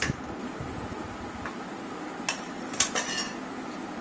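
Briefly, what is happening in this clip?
Fingers mixing rice and curry on a stainless steel plate, making a few brief scrapes and clinks against the metal.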